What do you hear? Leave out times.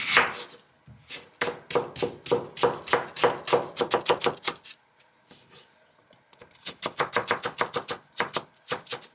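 Chef's knife cutting an apple on a wooden cutting board in two runs of rapid, even strokes.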